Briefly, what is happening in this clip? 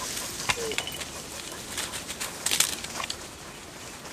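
Rustling and crackling of dry grass and reed stems close by.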